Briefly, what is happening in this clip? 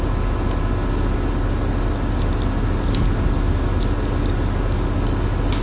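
Steady low machinery drone with a couple of steady hum tones. About half a dozen faint, sharp metallic clicks from a steel wire rope being worked strand by strand during a hand splice.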